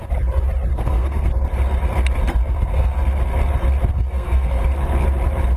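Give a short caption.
Steady wind rumble on the microphone of a camera moving along a road, with passing road traffic heard underneath.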